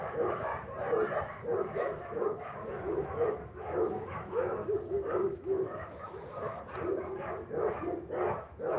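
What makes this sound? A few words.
puppy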